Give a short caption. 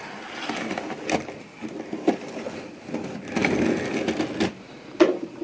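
Model railway locomotive running on the track: a small electric motor whirring, with the wheels clicking over rail joints and points.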